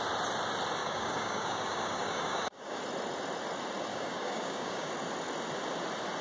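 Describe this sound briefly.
Swollen river in flood rushing past: a steady, even rush of fast, muddy floodwater.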